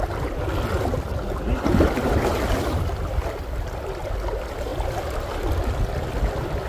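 River current running, a steady rush of flowing water, a little louder for a moment about one and a half seconds in.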